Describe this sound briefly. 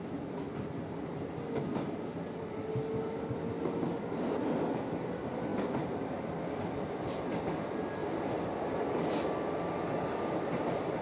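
Chichibu Railway 5000 series electric train running, heard from the front of the car. Its motor whine rises slowly and steadily in pitch as the train gathers speed, over steady wheel-on-rail rumble with a few sharp clicks from the rail joints.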